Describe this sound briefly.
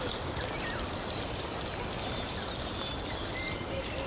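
Birds chirping over a steady rush of running water, a nature-ambience bed.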